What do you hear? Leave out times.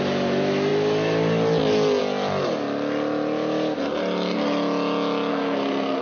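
A car with a loud aftermarket headers-and-exhaust setup makes a hard full-throttle drive-by, engine note climbing as it approaches.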